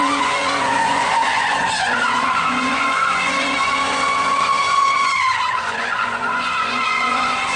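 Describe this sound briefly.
Holden VN Commodore's 3.8-litre Buick V6 held at high revs in a burnout, the rear tyres spinning and squealing continuously. The revs and the squeal dip and climb back several times.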